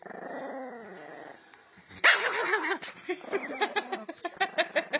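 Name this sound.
dog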